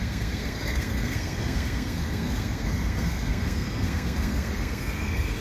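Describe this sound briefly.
Freight cars of a mixed freight train rolling past at close range: a steady rumble of steel wheels on rail.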